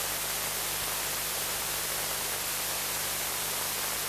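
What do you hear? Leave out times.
Steady hiss with a low electrical hum: the noise floor of the microphone and sound system, with nothing else sounding.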